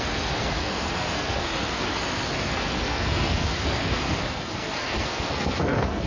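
Large waterfall with heavy spray, its water rushing in a loud, steady noise. Wind buffets the microphone in a short gust near the end.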